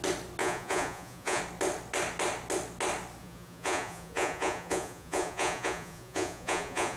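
Chalk writing on a blackboard: a quick series of short taps and strokes, about three a second, with a brief pause a little after two and a half seconds in.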